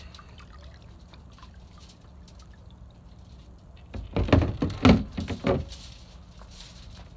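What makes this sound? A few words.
aluminium foil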